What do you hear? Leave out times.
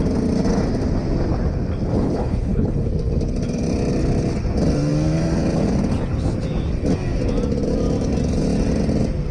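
Dirt bike engine accelerating hard through the gears: the pitch climbs, drops at each upshift and climbs again, over and over, with the throttle rising and falling between pulls.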